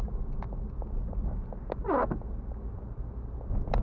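Car cabin noise while driving on a wet road: a steady low rumble with scattered light ticks and knocks. About two seconds in comes a brief squeak that falls sharply in pitch.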